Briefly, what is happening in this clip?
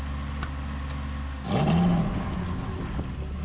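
Ferrari 360 Spider's V8 engine idling steadily.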